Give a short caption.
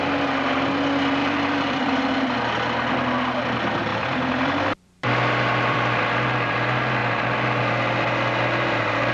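Tractor loader's engine running steadily.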